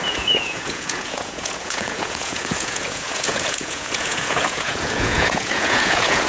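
Brush rustling and twigs crackling and snapping as someone pushes on foot through thick undergrowth, with many short irregular crackles. Two short high chirps sound near the start.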